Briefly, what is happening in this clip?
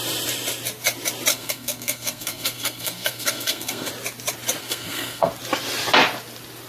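Chili pepper flakes being shaken from a glass shaker jar over a pan of orange chicken.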